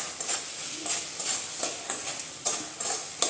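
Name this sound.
stirring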